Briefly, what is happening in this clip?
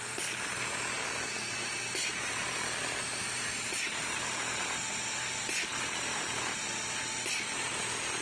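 B & R Moll pile-feeder folder gluer running: a steady mechanical hum and rush of belts and rollers.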